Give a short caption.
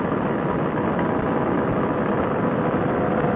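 Paramotor trike engine running steadily in flight, a constant drone mixed with wind noise, heard muffled through a Bluetooth helmet-headset microphone.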